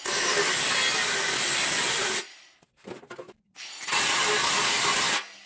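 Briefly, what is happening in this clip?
Angle grinder with a thin cut-off wheel cutting through the sheet-steel edge of a riding-mower fender.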